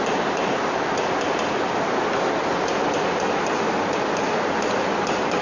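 Chalk tapping on a greenboard as numbers and percent signs are written: faint, irregular clicks over a low hiss.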